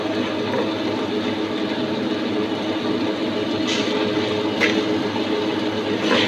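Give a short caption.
A few sharp metallic clinks as soaked rice is loaded into an open steel mixer-grinder jar.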